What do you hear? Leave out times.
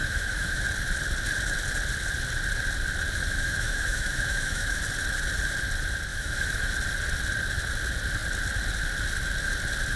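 Cessna 152's four-cylinder Lycoming engine and propeller running steadily in flight, heard through a camera mounted outside the airframe, with wind rush. A steady high whine sits over a low rumble throughout as the aircraft descends to land.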